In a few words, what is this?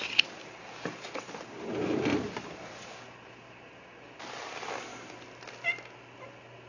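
cat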